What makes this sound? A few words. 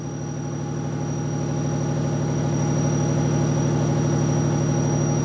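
train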